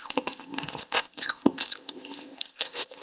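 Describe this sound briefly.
A cookie ice cream bar being bitten and chewed: sharp crunches of the chocolate cookies and frozen ice cream, with chewing between them.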